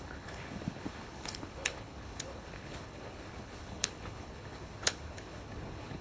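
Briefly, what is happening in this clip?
Thin dry twigs being snapped off a snow-covered tree by hand.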